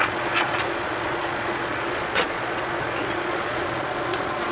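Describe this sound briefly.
Scattered light clicks and taps of a CD player's parts being handled and fitted back together, over a steady background hiss.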